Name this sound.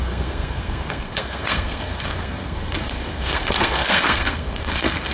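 plastic wrap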